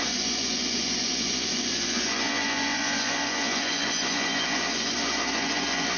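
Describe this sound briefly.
Bench grinder with a Scotch-Brite wheel running steadily while a stainless steel shaft is held against the spinning wheel, deburring and polishing it up inside its machined groove to take off the machine marks.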